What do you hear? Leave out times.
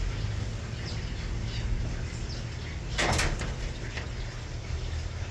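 Caged doves cooing.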